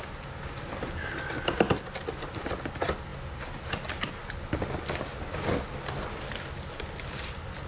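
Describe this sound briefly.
A cardboard box being handled and turned over.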